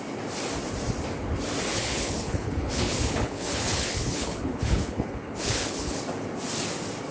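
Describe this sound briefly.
Whiteboard duster rubbed across a whiteboard to erase it.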